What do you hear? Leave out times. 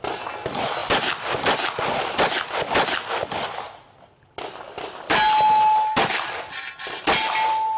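Rapid handgun fire in quick clusters of shots with short pauses between.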